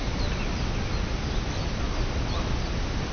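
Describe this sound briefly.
Steady microphone hiss of a trail camera in woodland, with faint short bird chirps scattered through it and a couple of faint clicks.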